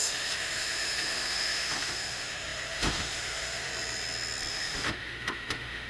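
School bus back-door alarm buzzing steadily over the bus's diesel engine idling. There is a knock partway through, and the buzzer cuts off suddenly with another knock near the end, followed by a few light clicks.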